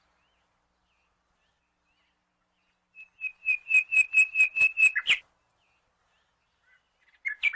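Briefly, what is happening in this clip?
Birdsong.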